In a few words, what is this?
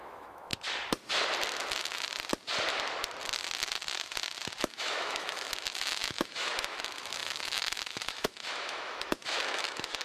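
firework cake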